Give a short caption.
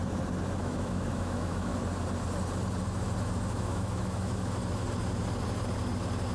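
A ferry's engine running with a steady low drone and a hiss of noise over it.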